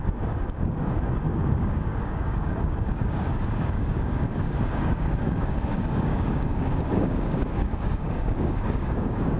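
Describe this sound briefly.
An Aston Martin driving at low speed, heard from a camera on its bonnet: a steady wind rumble on the microphone over the car's engine and tyre noise.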